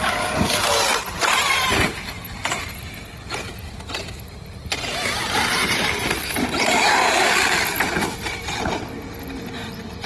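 Traxxas X-Maxx RC monster truck's brushless electric motor whining up and down with the throttle as it drives, with tyre noise. Sharp knocks come about a half to two seconds in, and a longer burst of throttle about six and a half to seven and a half seconds in.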